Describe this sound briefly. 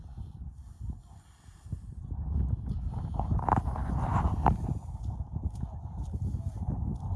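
Wind buffeting the microphone of a handheld camera, with footsteps and handling knocks as it is carried along a path.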